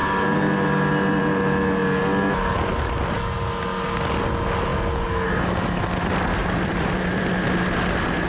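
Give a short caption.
Snowmobile engines running at a steady speed while towing sleds, with wind noise on the microphone.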